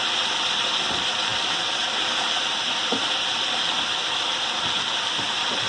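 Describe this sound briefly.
Chicken and adobo pork belly sizzling in oil in a wok.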